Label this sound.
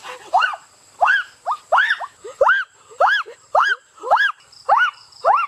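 animal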